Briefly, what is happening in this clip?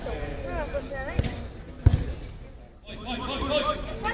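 Shouting and calling voices during a youth football match, with several sharp thuds of the ball being kicked.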